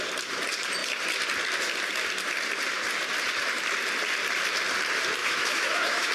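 A large audience applauding steadily, the clapping slowly growing louder.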